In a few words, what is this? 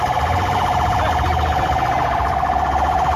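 siren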